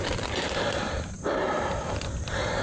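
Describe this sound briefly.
A tree climber breathing hard, several long breaths in and out with short pauses between them, and a few light clicks.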